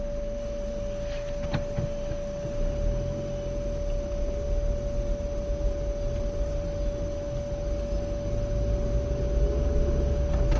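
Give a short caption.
Car driving slowly through town streets.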